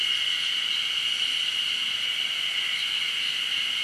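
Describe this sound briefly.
A dense chorus of insects: a continuous high-pitched drone that holds steady without breaks.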